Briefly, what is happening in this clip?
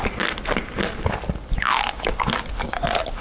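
Close-miked eating of chocolate-coated desserts.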